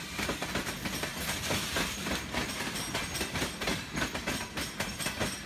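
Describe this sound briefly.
Freight cars of a Union Pacific gravel train rolling past, their steel wheels clicking over the rail joints in a steady stream with a continuous rumble.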